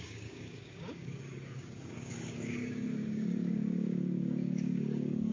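Motor scooter passing on the road close by, its engine hum swelling from about halfway in and loudest near the end.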